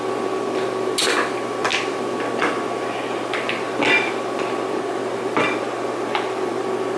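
Scattered sharp clicks and light cracks as crab legs and their shells are handled on a plate during eating, about seven in all, the loudest about three and a half seconds in, over a faint steady hum.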